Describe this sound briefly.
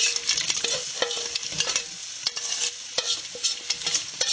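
Cooked crab pieces and onion masala frying in a pan, with a steady sizzle.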